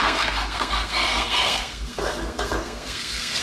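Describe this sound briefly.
A man sipping beer from a can.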